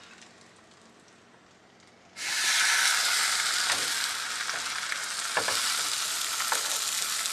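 Potato tacos soaked in red guajillo sauce sizzling in hot oil in a frying pan, the sizzle starting suddenly about two and a half seconds in and staying loud and even. A few faint clicks come as a metal spatula moves them in the pan.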